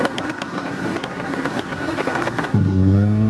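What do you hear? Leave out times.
Snowmobile engine running under way, its pitch rising and falling with the throttle.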